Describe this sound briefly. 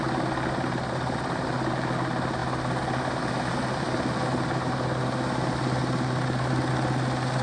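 Yellow RAF Sea King search-and-rescue helicopter flying, a steady rotor and turbine drone that grows louder as it comes overhead.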